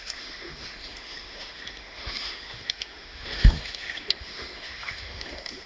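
River water lapping and sloshing at the shore as a hand moves in it, reaching for a chunk of floating ice. A few light clicks and one low thump a little past the middle stand out.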